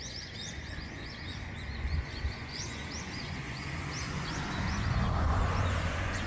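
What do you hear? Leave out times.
Outdoor riverside ambience.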